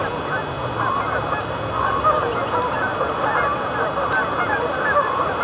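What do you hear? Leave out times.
A large flock of Canada geese honking continuously, with many overlapping calls merging into a steady chorus.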